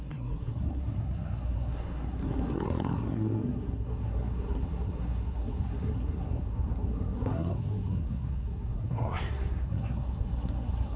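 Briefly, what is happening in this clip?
Harley-Davidson Road Glide's V-twin engine running steadily at low speed as the motorcycle rolls slowly, with a few brief knocks or clicks over it.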